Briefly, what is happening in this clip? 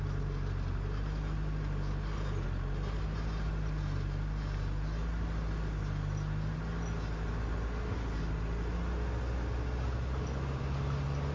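Engine of an open-top jeep-style 4x4 running steadily at low speed as it crawls along a rough, rocky trail.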